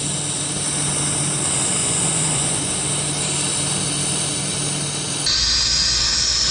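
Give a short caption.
Handheld torch flame hissing steadily as it heats a copper water-pipe joint to solder on a coupling.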